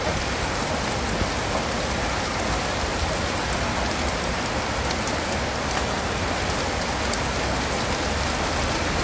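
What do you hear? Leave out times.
Steady rain falling: an even, unbroken hiss with scattered small drop ticks, over a low rumble.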